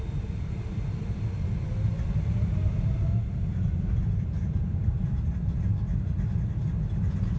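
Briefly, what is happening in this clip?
GE90-115B turbofan of a Boeing 777-300ER heard from inside the cabin.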